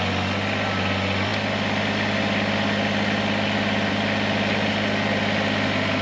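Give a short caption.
Kubota BX2380 compact tractor's three-cylinder diesel engine running steadily while the front loader's hydraulics are worked to mount the bucket.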